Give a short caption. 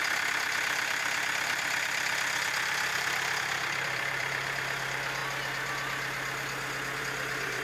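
McCormick CX95 tractor's diesel engine idling steadily.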